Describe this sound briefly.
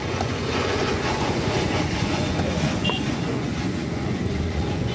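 Steady street traffic noise.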